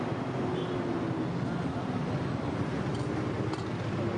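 Steady roadside traffic noise with background voices. About three seconds in there are two sharp clinks, like steel serving ladles against the steel food containers.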